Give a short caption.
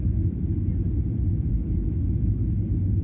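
Steady low rumble inside the cabin of a Boeing 737-800 airliner on landing approach with its flaps extended: engine and airflow noise, even throughout.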